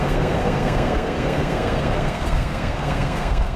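Strong wind rumbling on the microphone over the low drone of a sailboat's inboard diesel engine, run while the anchor is being set and tested for dragging.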